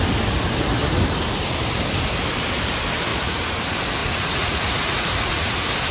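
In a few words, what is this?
hailstorm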